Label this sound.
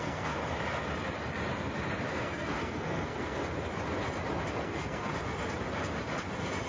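freight train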